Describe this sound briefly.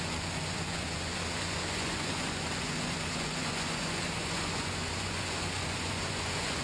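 Cessna 162 Skycatcher's engine running at steady power on the takeoff roll, its drone soon buried under loud rushing wind on the wing-mounted camera's microphone as the plane gathers speed, lifts off and climbs.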